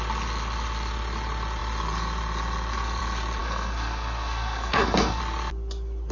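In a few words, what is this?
milk frother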